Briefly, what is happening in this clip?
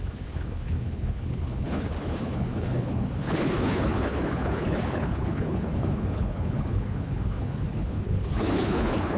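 Thunderstorm with a tornado.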